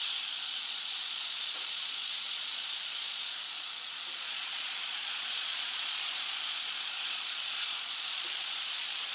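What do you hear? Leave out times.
Raw burger patties sizzling on the hot grill grate of a Ninja Foodi Smart XL Pro indoor grill.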